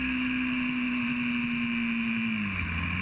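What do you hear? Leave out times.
YCF 125cc four-stroke pit bike engine at speed, heard from on board.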